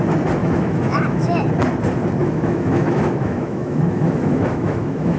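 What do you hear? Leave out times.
Heritage electric tram in motion, ridden at its open end: a steady rumble and rattle of the car with wheels clicking over the rail joints.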